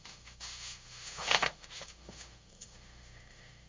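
Pages of a picture book being turned and handled: a few soft paper rustles, the loudest about one and a half seconds in.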